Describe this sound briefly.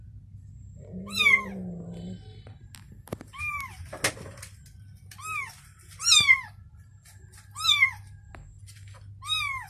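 A young kitten crying over and over.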